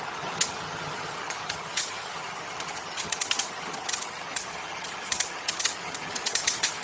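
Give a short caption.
Podocarpus foliage burning under a handheld butane torch: the torch's jet hisses steadily while the burning leaves crackle and pop.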